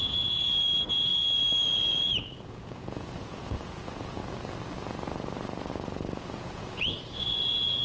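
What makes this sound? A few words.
whistle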